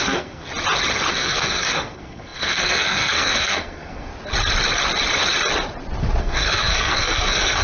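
Spinning reel being cranked to retrieve a lure, in runs of about a second and a half with short pauses between them. A low rumble joins about halfway through.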